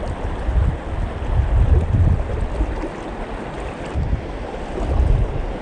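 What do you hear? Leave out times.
Shallow river current rushing over a stony bed, with gusts of wind buffeting the microphone now and then.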